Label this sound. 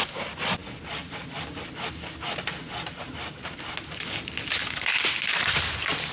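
hand saw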